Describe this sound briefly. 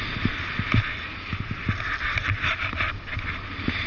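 Skis hissing through powder snow on a fast descent, with wind rumbling on the microphone and irregular low thumps. A few sharp knocks stand out.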